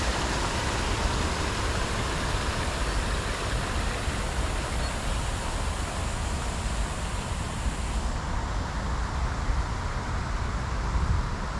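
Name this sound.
fountain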